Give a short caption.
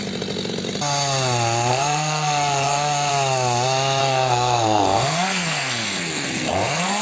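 STIHL petrol chainsaw cutting into a tree trunk.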